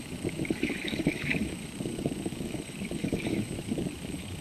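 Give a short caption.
Underwater ambience picked up by a submerged camera: a steady low rumble full of dense small clicks and crackles, with a faint steady high-pitched tone behind it.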